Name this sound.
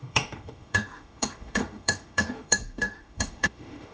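spoon and mug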